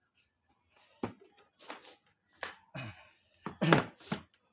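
Handling noises from unpacking a wireless microphone case: a sharp click about a second in, then several short rustles and knocks of plastic wrapping and case parts, the loudest near the end.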